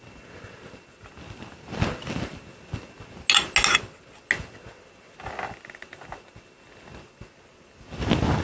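Handling of a rotary tool and its small aluminium router base while the cutting depth is set: soft rubbing, a brief metallic clatter of clicks about three and a half seconds in, a single click just after, and a soft rub near the end. The tool's motor is not running.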